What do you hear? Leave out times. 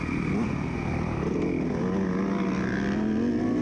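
Motocross motorcycles racing, several engines at once climbing and dropping in pitch over and over as they rev hard and shift.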